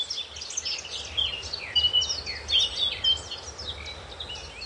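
Several small birds chirping and whistling together, with quick overlapping calls and short falling notes, over a faint low hum.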